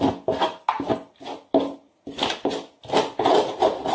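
A metal pan being scraped out, emptying sticky peanut caramel onto a metal tray: quick repeated scraping strokes, about three a second, with the pan ringing in each stroke.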